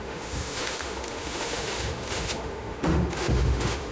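Plastic grocery packets rustling and crinkling as they are handled and sorted, with a couple of dull thumps about three seconds in.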